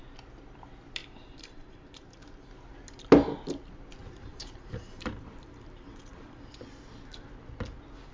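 Close-miked chewing and the wet squish of hands tearing meat off a whole chicken, with scattered small clicks and one loud knock about three and a half seconds in.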